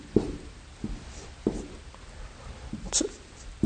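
Dry-erase marker writing Chinese characters on a whiteboard: a series of short, separate strokes and taps, with a sharper squeak a little after three seconds.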